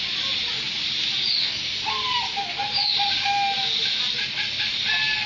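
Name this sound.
dove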